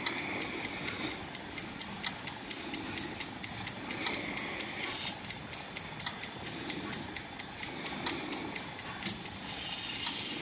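The escapement of a Girod pendulette's five-tone chime movement, c. 1930–1940, ticking steadily at about four ticks a second.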